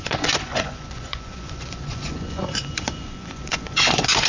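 Action figure packaging being handled and pried at: sharp crackles and clicks in short clusters, the densest group near the end.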